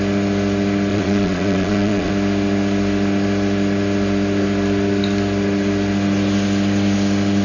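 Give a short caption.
Electric pottery wheel's motor humming steadily at constant speed.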